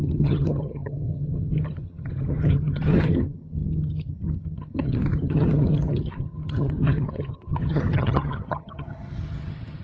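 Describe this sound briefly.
A breaking sea wave washing around the wader, with water splashing and gurgling close against the microphone in heavy, uneven surges.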